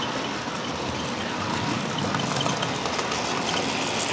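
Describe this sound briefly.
00 gauge model train running along the track.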